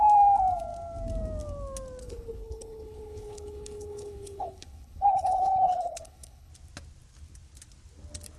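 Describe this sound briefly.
Night-time animal sounds.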